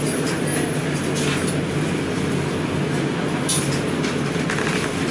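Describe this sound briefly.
Inside a bus: engine running and cabin rattling as the bus manoeuvres off its stand.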